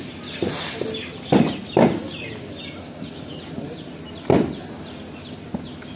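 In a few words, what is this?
footsteps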